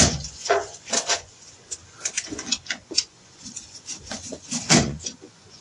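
Irregular clicks, knocks and rustles of 12/2 electrical cable and its wires being handled and worked into a steel breaker panel, with two louder knocks about a quarter second in and about five seconds in.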